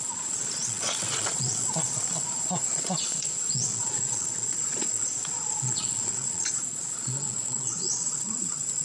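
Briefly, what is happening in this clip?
Outdoor ambience: a steady high insect drone.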